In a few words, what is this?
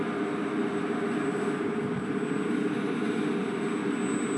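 hum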